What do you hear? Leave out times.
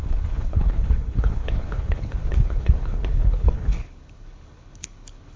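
Close-miked crackling and rustling of hands working right at a foam-covered microphone.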